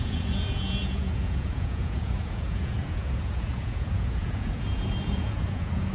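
Steady low rumble of city road traffic, with faint high chirps in the first second and again near the end.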